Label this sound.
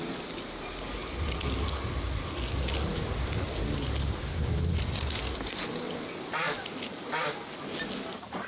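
goose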